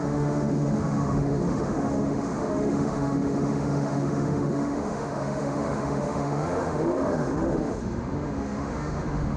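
1989 Kawasaki 650 SX stand-up jet ski's two-stroke twin engine running steadily under way; about six and a half seconds in its pitch swings and the note turns rougher.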